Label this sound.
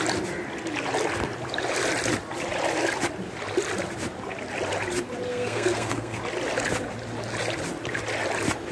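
wading water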